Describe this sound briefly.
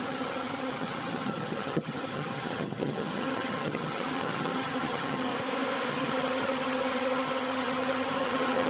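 Honeybee swarm buzzing: a steady, dense drone of many bees in flight.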